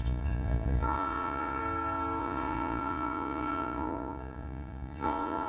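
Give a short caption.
A train's multi-chime air horn sounds two long, steady blasts.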